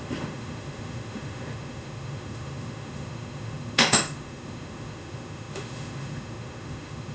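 A metal spoon set down on the counter with one sharp, ringing clink about three and a half seconds in, over a faint steady low hum.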